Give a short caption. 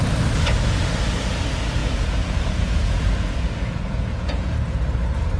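Heavy diesel earthmoving machinery running steadily, with occasional short clanks.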